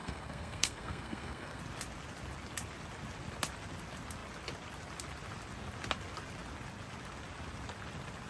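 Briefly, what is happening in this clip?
Steady rain falling, an even hiss with separate large drops striking close by as sharp ticks.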